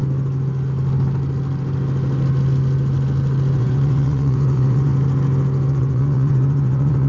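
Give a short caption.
Helicopter in flight, heard from inside the cabin: a loud, steady engine and rotor drone with a strong low hum that does not change.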